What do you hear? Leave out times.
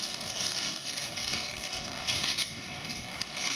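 Spearhead Excel 565 flail hedge cutter head spinning and cutting into a hedge, a dense noise full of small cracks of snapping twigs over the Renault 155-54 Turbo tractor's diesel.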